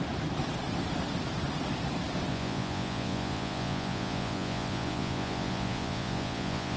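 A small cascading mountain waterfall, white water rushing steadily over rocks.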